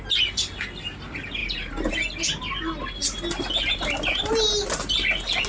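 Pigeons flapping their wings close by, with small cage birds chirping in short bursts throughout.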